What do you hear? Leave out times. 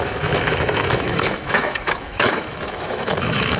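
Skateboard wheels rolling over a concrete sidewalk, with several sharp clacks of the board striking the concrete and curb as tricks are tried.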